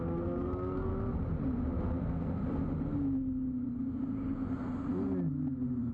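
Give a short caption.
Motorcycle engine pulling hard under acceleration.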